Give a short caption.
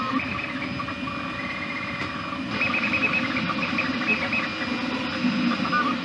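Two Trees SK1 CoreXY 3D printer printing at high speed: its motors whine in short, quickly changing pitches as the print head darts about, over the steady hum of the print-head cooling fan. The sound is not very loud.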